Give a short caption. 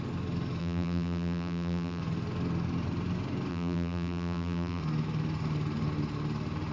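Neighbours' lawn mower engines running steadily at a distance, their hum shifting in pitch now and then.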